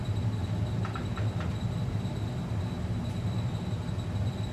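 Steady low hum of kitchen machinery with a thin, constant high whine, and a few light clicks about a second in.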